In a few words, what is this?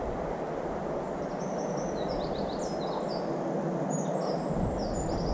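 bird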